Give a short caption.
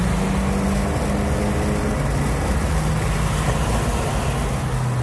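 2016 Ford Focus RS's turbocharged 2.3-litre four-cylinder engine heard from inside the cabin at track pace, its pitch rising again and again under throttle and dropping at each lift and gear change. Steady road and wind noise runs beneath it.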